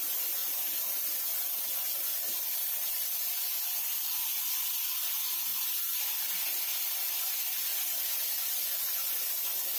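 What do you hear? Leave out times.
Hypertherm plasma cutter's post-flow air purge: compressed air hissing steadily out of the torch after the cut.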